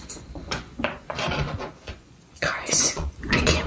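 A woman whispering softly in short, broken bursts.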